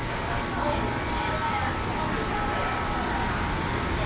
北斗大菜市場, Beidou Township - Walking in the old market
Walking in the old market, Traffic sound, sound of the birds, Most businesses have been resting